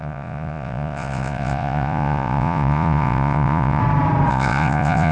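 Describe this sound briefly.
Multiplex EasyStar II RC foam glider in flight, heard from its onboard camera, with the electric motor throttled back.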